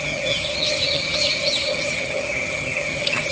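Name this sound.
cat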